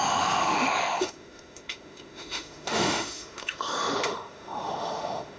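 Close sounds picked up by a headset microphone: a noisy rush of breath or rubbing in the first second, then scattered small clicks and rustles.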